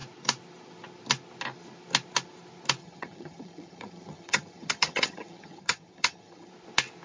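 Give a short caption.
Kitchen knife chopping vegetables on a cutting board.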